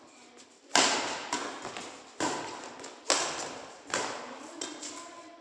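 Badminton rally: rackets hitting a shuttlecock, about five sharp strikes roughly a second apart with a few lighter knocks between, each hit echoing briefly.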